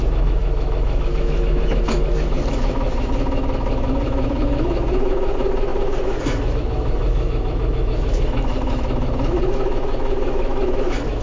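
Tümosan 6065 tractor's diesel engine running, heard from inside the cab while it reverses a trailer, the revs rising and falling twice, about four and nine seconds in. A single sharp click about two seconds in.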